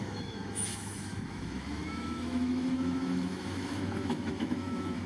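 SDLG L956H wheel loader's diesel engine running steadily under load as its bucket pushes stone and dirt, with a brief hiss about half a second in.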